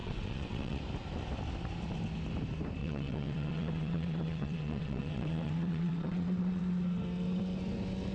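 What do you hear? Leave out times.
Yamaha R6's inline-four engine running under way, its pitch climbing several times as the rider accelerates and dropping back at each shift or roll-off of the throttle, over steady wind and road noise.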